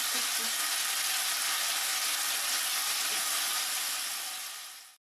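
Kitchen tap running steadily into a stainless steel sink, an even hiss that fades out and drops to silence near the end.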